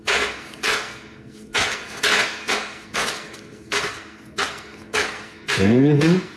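Banana being sliced by knife over a foil pan: a run of sharp taps, about two a second, as the rounds drop into the pan. A short hummed voice note rises and falls about five and a half seconds in.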